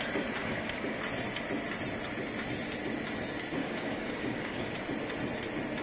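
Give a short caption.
Automatic paper hole punching machine running: a steady mechanical clatter from its belt-and-roller feeder.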